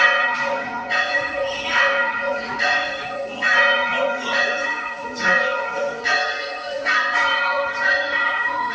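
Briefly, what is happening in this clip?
Church bells rung by hand with pull ropes, struck again and again so that their tones overlap and ring on in a continuous peal.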